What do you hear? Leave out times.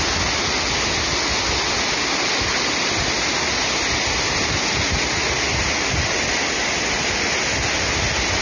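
Steady rushing of a waterfall and the shallow rocky stream below it, an even hiss of falling and running water, with irregular low buffeting on the microphone.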